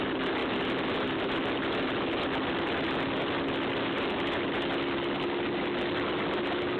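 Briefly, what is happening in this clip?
Honda CG 150 Titan's single-cylinder four-stroke engine running hard at high road speed.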